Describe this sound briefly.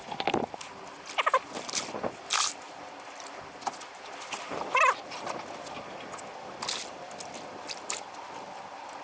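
A hooked redfish being fought to the skiff on a spinning rod: scattered sharp clicks and crackles.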